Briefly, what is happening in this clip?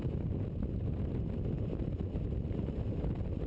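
Touring motorcycle riding at road speed: a steady low rumble of wind rushing past the camera's microphone, mixed with engine and road noise.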